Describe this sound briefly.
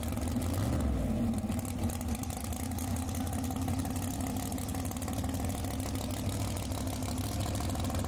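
Drag-race car V8 engine idling at the starting line, its pitch wavering now and then with small revs.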